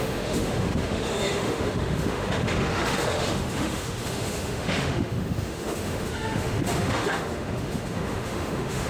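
Freight train cars rolling very slowly through a road crossing: a steady rumble of wheels on rail, with a few short sharp sounds about 2.8, 4.8 and 6.8 seconds in.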